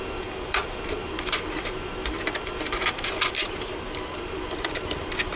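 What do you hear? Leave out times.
Scattered small plastic clicks and taps as wire-harness connectors are handled and pushed onto the pin headers of a Technics 1210 turntable's main circuit board, over a faint steady hum.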